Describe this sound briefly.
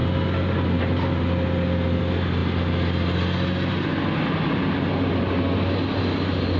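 Diesel engine of a Komatsu PC200 amphibious long-arm excavator running while the machine digs mud from the lake bed.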